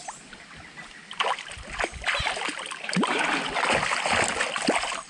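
A large hooked fish thrashing and splashing at the side of a plastic kayak as it is hauled aboard, with water slapping and knocks against the hull, starting about one and a half seconds in.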